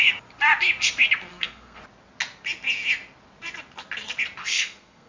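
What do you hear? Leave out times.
Pet budgerigar chattering: rapid warbles, squeaks and squawks in bursts, broken by short pauses.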